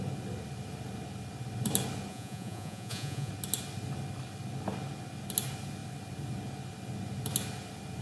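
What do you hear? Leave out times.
Computer mouse clicking.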